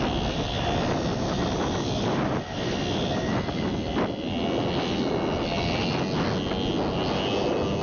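Small gasoline outboard motor running steadily, pushing an inflatable dinghy through choppy water, mixed with wind and water rushing and slapping against the hull.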